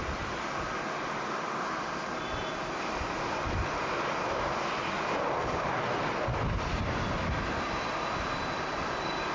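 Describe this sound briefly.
Jet engines of a StarFlyer Airbus A320 running as it lands and rolls out, a steady roar with a faint high whine. Strong wind buffets the microphone in irregular low rumbles.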